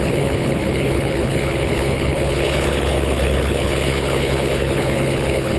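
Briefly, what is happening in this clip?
Paramotor engine and propeller running steadily in flight at an even throttle.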